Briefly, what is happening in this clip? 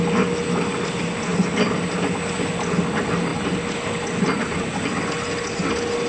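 L-fold dispenser napkin machine with two-colour printing running steadily: a constant hum under a dense clatter of small ticks from its rollers and folding parts.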